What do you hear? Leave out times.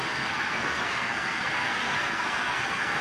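Steady wash of city road traffic heard from high above a busy multi-lane avenue: a constant hiss of many cars' tyres and engines blended together, with no single vehicle standing out.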